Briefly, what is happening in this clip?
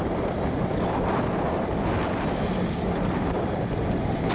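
Diesel-electric locomotives, GATX-leased GMTX 2284 and a CN unit, running with a steady low rumble, with wind buffeting the microphone.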